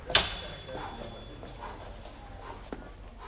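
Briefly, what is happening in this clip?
Fencing swords clashing in a sparring exchange.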